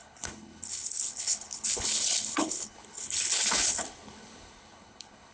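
Footsteps scuffing on the felt roof of a pigeon loft as someone climbs down. There is a sharp click about half a second in and two longer stretches of rustling, scraping noise.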